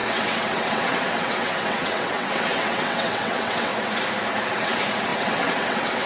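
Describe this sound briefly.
Water pumped through pipes falling onto a roof of corrugated metal sheets and wood, a steady dense patter like heavy rain on a metal roof.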